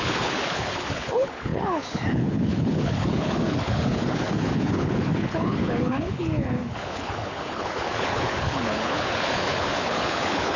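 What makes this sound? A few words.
ocean waves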